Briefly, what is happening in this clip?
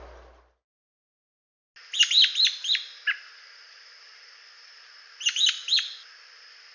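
American robin giving its high, thin "squeep" call, a call whose function is uncertain.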